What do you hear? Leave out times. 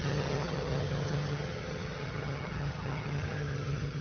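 Street traffic.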